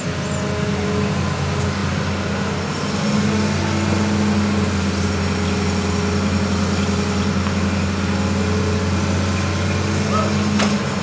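Hitachi Zaxis 200 crawler excavator's diesel engine running steadily under hydraulic load as the machine swings and raises its boom; the engine note grows louder about three seconds in. A single sharp click near the end.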